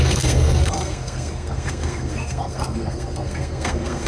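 Aircraft seatbelt being fastened: the metal buckle clicks into its latch and the webbing strap rustles as it is pulled and adjusted, over the steady low hum of the airliner cabin.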